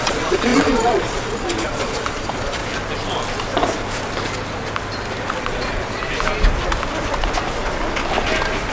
B. Radvilaitės str., Vilnius - Tennis court action
Sounds of the Bernardinai garden tennis court during busy hours. Recorded with ZOOM H5.
Vilniaus miesto savivaldybė, Vilniaus apskritis, Lietuva, May 2021